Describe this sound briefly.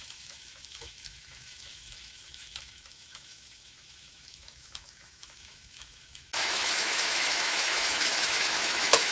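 Beef and potato slices sizzling on a mini electric grill pan, a steady frying hiss with a few sharp clicks.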